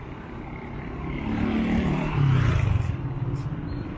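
A motor vehicle drives past close by on the road. Its engine and tyre noise swell to a peak about two and a half seconds in, then fade.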